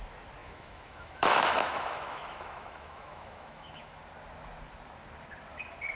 Shueilin Township, Yunlin - Small town
雲林縣(Yunlin County), 中華民國, 23 January 2012, ~17:00